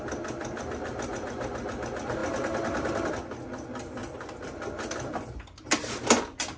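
Electric domestic sewing machine stitching a seam through cotton fabric and interfacing. The needle's rapid, even strokes run for about five and a half seconds, then the machine stops. Two sharp clicks follow about five and a half seconds in.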